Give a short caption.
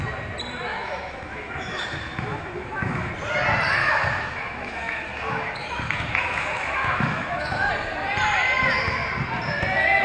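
A basketball being dribbled on a hardwood gym floor in live play, with repeated bounces, sneakers squeaking and indistinct players' voices in a large gym.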